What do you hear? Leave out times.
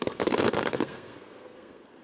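Aerial fireworks display.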